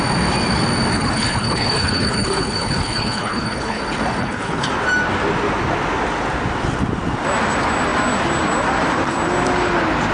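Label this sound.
tram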